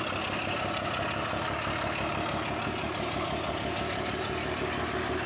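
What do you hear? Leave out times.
ČD class 749 'Bardotka' diesel locomotive working hard as it pulls away with its train, the engine running loud with a high whine that climbs slowly in pitch.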